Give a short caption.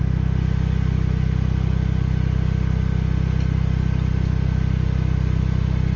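A small engine running steadily at idle.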